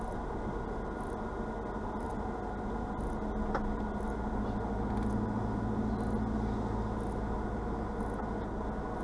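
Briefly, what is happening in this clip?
Car engine running and road noise as the vehicle drives slowly, heard from inside the cab, with two sharp clicks along the way.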